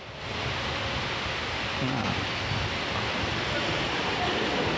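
A steady, even rushing noise that swells in about half a second in and then holds.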